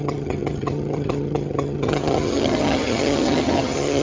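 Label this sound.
chainsaw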